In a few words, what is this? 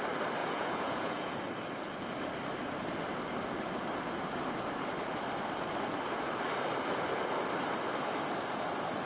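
ocean surf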